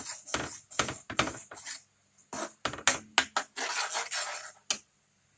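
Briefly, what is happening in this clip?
A metal spoon clinking and scraping against a glass cup and a non-stick kadai as tomato puree is scooped into the pan.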